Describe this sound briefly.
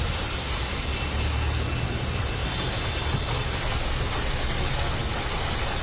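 Steady heavy rain falling on a flooded road, with cars driving through the standing water and a low rumble of traffic underneath.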